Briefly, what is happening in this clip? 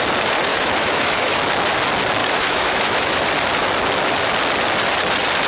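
Steady wind rush over a motorcycle-mounted camera's microphone at highway speed.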